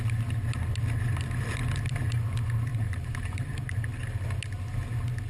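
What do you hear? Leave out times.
Passenger ferry underway: a steady low rumble of its engines and wind on the open deck.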